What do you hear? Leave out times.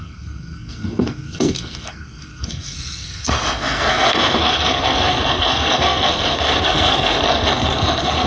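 Jeweller's blowtorch running steadily with an even hiss, its flame heating a metal strip.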